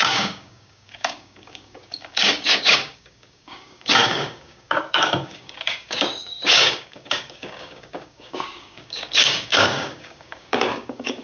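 Cordless driver running screws into the vise's mounting block in short bursts, a brief motor whine and a clattering run of thunks each time. The screws are being adjusted to bring the vise level.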